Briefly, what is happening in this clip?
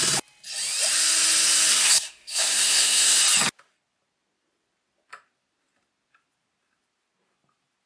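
Cordless 12 V drill-driver working at an electric hand planer's aluminium base.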